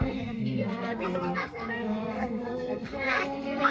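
Several people and children talking and calling out at once, their voices overlapping, with two quick high rising calls in the second half.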